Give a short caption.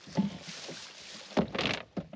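Knocks and thumps on a canoe's hull as a man climbs out of it onto a grassy riverbank.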